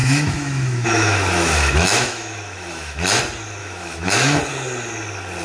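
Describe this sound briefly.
Mercedes-Benz E400's twin-turbo V6 being blipped repeatedly through an aftermarket stainless valved exhaust: about a dozen quick revs, each rising sharply and falling back to idle, with the engine idling between them. Heard with the exhaust valve open (racing mode).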